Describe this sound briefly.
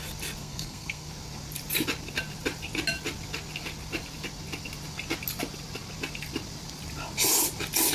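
Someone eating noodles with chopsticks: small clicks of chopsticks against a porcelain bowl and chewing.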